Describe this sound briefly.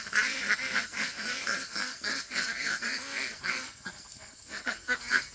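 Ducks quacking repeatedly, with insects droning steadily in the background.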